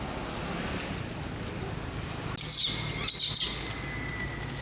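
Bird chirping: a cluster of quick high-pitched chirps a little past halfway, with a thin steady high tone held for about two seconds alongside and after them.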